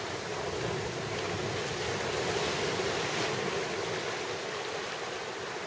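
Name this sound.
ocean waves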